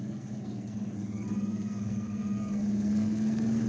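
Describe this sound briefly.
A mud-bog vehicle's engine running hard at high revs.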